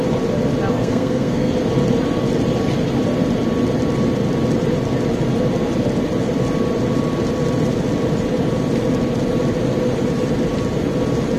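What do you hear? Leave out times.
Steady cabin drone of an Airbus A350 airliner in flight, the engines and airflow heard from inside the cabin, with a faint steady hum over the rumble.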